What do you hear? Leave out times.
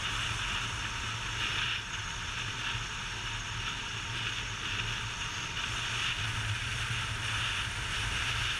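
Steady wind rush and road noise at a motorcycle-mounted camera while riding at a constant speed, with a low engine rumble underneath.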